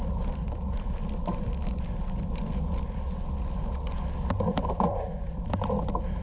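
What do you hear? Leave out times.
Steady low rumble of wind and riding noise on the microphone of a camera carried on a racing bicycle.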